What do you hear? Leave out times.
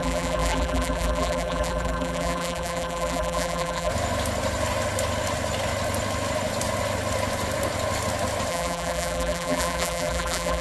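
Electric-motor-driven rice puffing extruder running steadily with a constant mechanical hum while it pushes out a continuous stick of puffed rice.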